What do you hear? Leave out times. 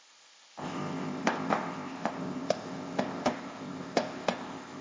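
Irregular sharp taps and clicks of a writing tool on a writing surface, about a dozen, over a faint room hiss.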